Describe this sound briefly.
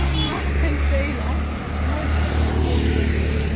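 Road traffic: a motor vehicle passing close by.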